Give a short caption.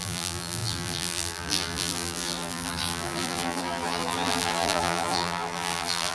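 Thin plastic packaging crinkling and rustling as hands take out and handle the wrapped spoon and noodle packet.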